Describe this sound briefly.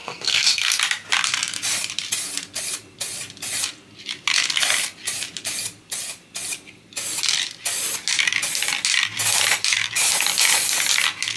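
Aerosol spray-paint cans hissing. First comes a run of many short, quick bursts.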